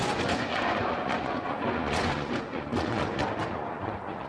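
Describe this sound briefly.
Thunder from a lightning strike, over light rain.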